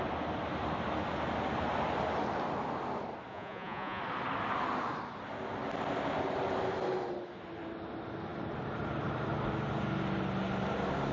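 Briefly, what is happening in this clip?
Heavy diesel trucks with trailers passing close by on a highway one after another. Each pass brings a swell of engine and tyre noise, with brief lulls between passes.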